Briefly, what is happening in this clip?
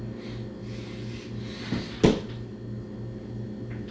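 Dishes and cutlery clattering at a dining table over a steady low room hum, with faint light clicks throughout.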